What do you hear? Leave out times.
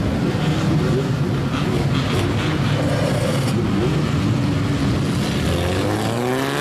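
Old lowered Nissan sedans, including Skylines, drive off one after another, their engines revving loudly through modified exhausts.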